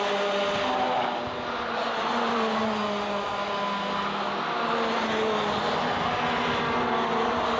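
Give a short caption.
Racing kart engines, high-revving two-strokes, buzzing around the track. Their pitch rises and falls as the karts brake and accelerate through corners, with more than one engine heard at once.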